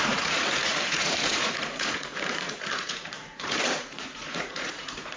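Plastic bag of grated cheese rustling and crinkling as handfuls are pulled out and scattered over nachos, with a louder rustle about four seconds in.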